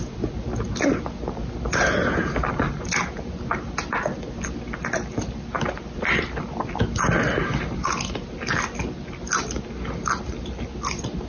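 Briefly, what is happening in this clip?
A person chewing a whole peeled hard-boiled egg with a full mouth: faint, irregular wet clicks and smacks.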